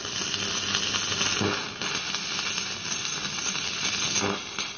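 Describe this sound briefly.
Stick (MMA) welding arc from a HITBOX HBM200 inverter welder, a steady crackling sizzle as the electrode runs a bead on thick steel plate.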